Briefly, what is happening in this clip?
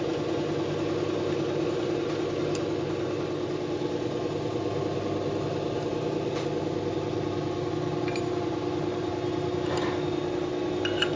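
An engine running steadily at idle.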